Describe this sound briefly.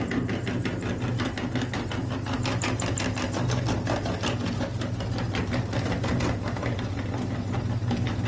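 Motor-driven meat grinder running steadily while crushing sticks of chalk: a constant low hum with a dense, rapid gritty crackle as the chalk is ground through the perforated plate.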